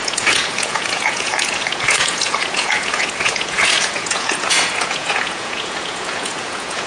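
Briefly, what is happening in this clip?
Capybara biting and chewing a raw yellow squash.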